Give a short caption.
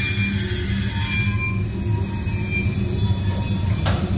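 Loaded open-top freight hopper cars rolling past at low speed: a steady low rumble of wheels on rail.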